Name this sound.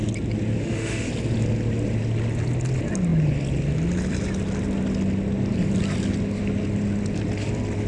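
boat engine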